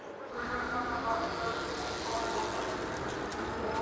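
Racing motorcycle engines running at high revs, heard as a steady buzzing drone, starting about half a second in.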